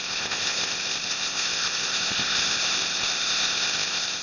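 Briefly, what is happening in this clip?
Wire-feed welding arc crackling and sizzling steadily as a bead is run on steel.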